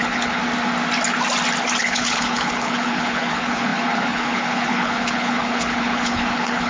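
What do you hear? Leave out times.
Scattered clicks and taps of tongs and fish bones on a metal baking tray.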